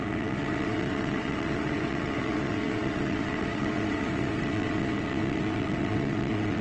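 Outboard motor of an open fishing boat running steadily at cruising speed while the boat is underway.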